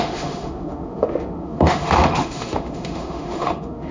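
A few sharp knocks and light rustles as a cardboard takeout box is set down on a stone countertop and handled beside a paper plate; the loudest knock comes about one and a half seconds in, with another just after.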